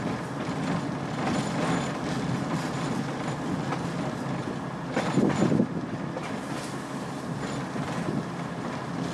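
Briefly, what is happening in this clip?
Steel wheels of a rail car rolling along old jointed track.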